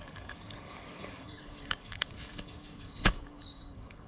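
A few sharp clicks and knocks over a quiet outdoor background, the loudest about three seconds in.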